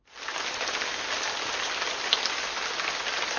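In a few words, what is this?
rain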